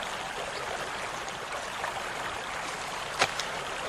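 Water falling and splashing steadily from a tiered stone fountain, with one short click about three and a half seconds in.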